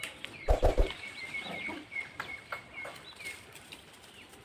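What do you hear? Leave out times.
Wild birds chirping and calling.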